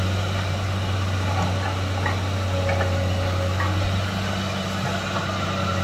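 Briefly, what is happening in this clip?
JCB tracked excavator's diesel engine running steadily under working load as it digs.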